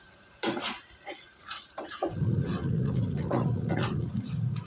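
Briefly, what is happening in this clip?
Corned beef and diced potatoes simmering in a frying pan, with scattered pops and sharp ticks.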